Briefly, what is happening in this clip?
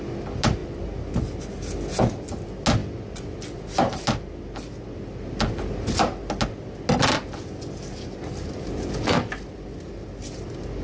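Knife knocking on a wooden chopping board in a dozen irregular strikes as whole onions are peeled and cut in half, over a steady background hum.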